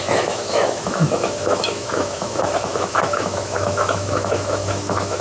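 A person chewing a mouthful of food close to the microphone: faint, irregular small clicks and mouth noises, over a low steady hum.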